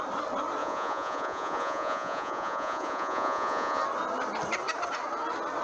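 A large flock of caged laying hens clucking and calling together in a steady, dense din, with two sharp clicks about five seconds in.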